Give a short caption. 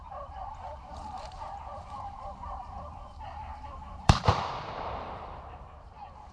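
Beagles baying steadily on a rabbit chase, a chorus of short repeated yelps.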